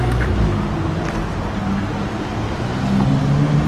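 Ferrari 296 GTB's twin-turbo V6 idling, a low steady rumble. It grows louder about two and a half seconds in.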